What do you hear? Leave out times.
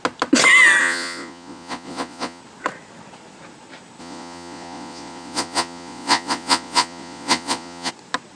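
Cockatiel giving a quick run of about fifteen short whistled chirps.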